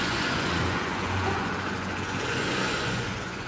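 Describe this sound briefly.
Steady road-traffic noise: a continuous rushing hiss with the low hum of vehicle engines.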